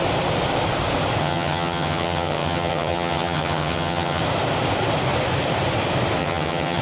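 Steady, even rushing noise with no tones or separate events.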